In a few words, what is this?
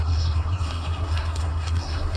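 screwdriver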